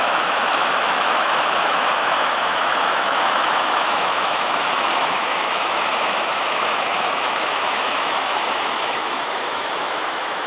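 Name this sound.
river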